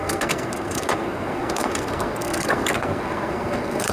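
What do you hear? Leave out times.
A screwdriver, small metal screws and plastic switch and socket modules clicking and tapping as the modules are fitted and screwed onto a mounting board.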